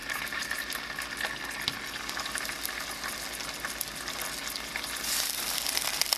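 Striped bass fillet pieces sizzling in hot olive oil in a frying pan, a steady crackling hiss. It grows louder about five seconds in, as another piece is laid into the oil.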